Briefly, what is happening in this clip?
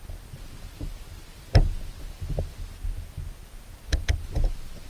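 Muffled underwater knocks and clicks over a low, steady rumble, picked up by a camera submerged inside a wire minnow trap in the creek.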